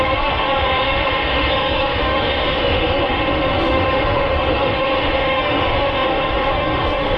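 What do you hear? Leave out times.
Boeing 747-8F's four GE GEnx-2B turbofans running at taxi power as the freighter rolls slowly along the taxiway: a steady whine made of several tones over a low rumble.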